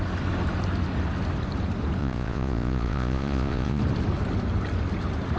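Floodwater of the swollen Delaware River rushing past the bank, a steady even water noise, with a steady low hum underneath.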